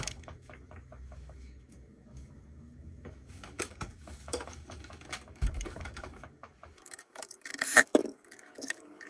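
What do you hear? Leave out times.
Irregular plastic clicks and knocks from an APC Back-UPS 1400's case as it is closed up and handled.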